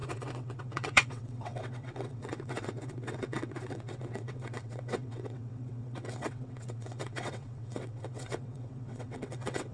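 3D-printed plastic maze puzzle box being twisted and pushed together, giving irregular small clicks and scrapes as the lid's pegs slide along the maze grooves, with one sharper click about a second in.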